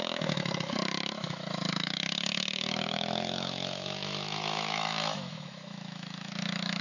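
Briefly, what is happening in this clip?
Small youth ATV engine revving, its pitch rising and falling as the quad spins in the snow for a burnout.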